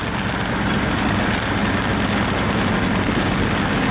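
Mercedes-Benz dump truck's diesel engine running as its tipper bed is raised, with earth pouring off the bed; the sound gets somewhat louder about a second in.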